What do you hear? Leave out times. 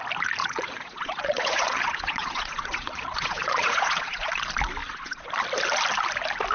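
Kayak paddle strokes.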